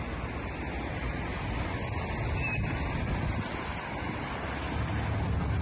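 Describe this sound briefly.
City street traffic.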